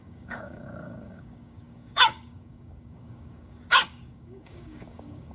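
English bulldog puppy giving two short, high barks, a little under two seconds apart.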